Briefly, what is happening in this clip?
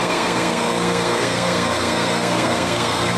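Rack of Copeland Discus semi-hermetic reciprocating refrigeration compressors running together: a steady, loud machine hum with several low steady tones under a constant hiss.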